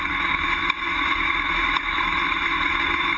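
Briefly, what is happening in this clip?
BMW F800GS parallel-twin motorcycle engine running steadily as the bike rolls down a loose gravel track, with frequent small knocks from the rough ground.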